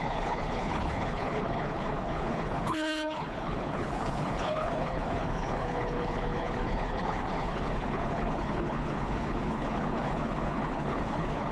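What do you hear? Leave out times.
Passenger train running along the track: a steady, loud rumble of wheels and carriages on the rails, with faint steady tones above it.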